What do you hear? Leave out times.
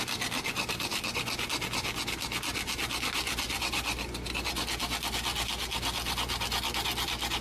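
Garlic being grated by hand on a plastic grater: a fast, scratchy rasping in several bouts with short breaks.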